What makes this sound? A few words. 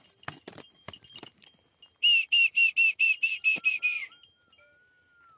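whistle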